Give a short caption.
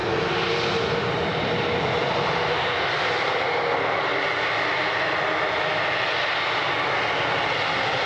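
Boeing 787's Rolls-Royce Trent 1000 turbofans running at low power as the airliner taxis past.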